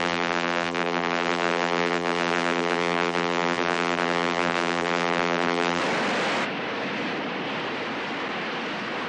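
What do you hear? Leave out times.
The rumble of a large explosion dying away.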